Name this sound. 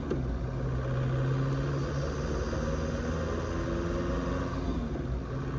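car engine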